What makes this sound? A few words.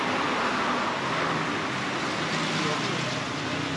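traffic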